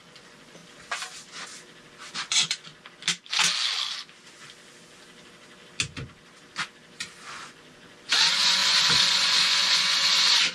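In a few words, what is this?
power drill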